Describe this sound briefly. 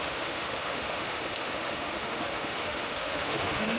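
A truck engine running to power a hydraulic crane, over a steady hiss of splashing water.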